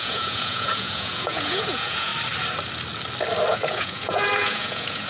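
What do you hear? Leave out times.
Marinated chicken pieces frying in hot oil in a karai, a steady sizzle throughout.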